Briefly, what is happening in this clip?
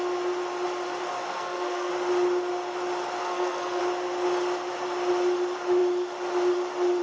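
Pool pump running with a steady hum, water and air churning through its strainer pot as it tries to prime.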